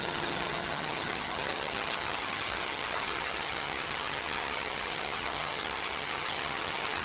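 Chattooga River whitewater rapids rushing: a steady hiss of moving water.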